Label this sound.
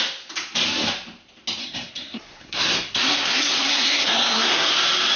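drill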